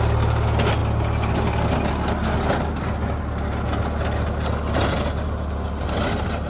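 Swaraj 735 FE tractor's three-cylinder diesel engine running steadily under load as it drives a Shaktiman rotavator through the soil, a constant low drone with the rotavator's churning noise over it and a couple of brief knocks.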